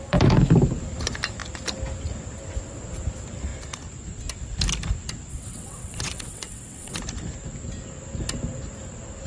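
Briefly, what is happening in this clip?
Metal parts knocking and rattling against a van's sheet-metal roof as they are handled and fitted.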